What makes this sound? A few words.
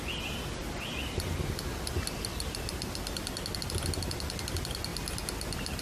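fishing reel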